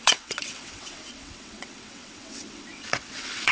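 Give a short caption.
Hatchet chopping kindling on a wooden block.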